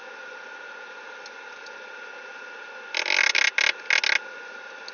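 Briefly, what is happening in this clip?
Scattered clicks, knocks and clatter of wire shelving parts being handled and fitted to the wall.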